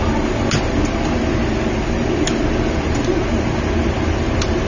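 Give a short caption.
Plastic latches of a Moto One Vision's inner plastic cover clicking free as a plastic spudger pries around its edge.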